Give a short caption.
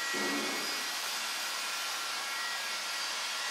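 Hand-held heat gun running, its fan blowing steadily with a thin high whine.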